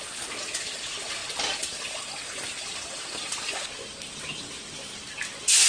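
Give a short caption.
Kitchen work: pots and utensils knocking and clinking.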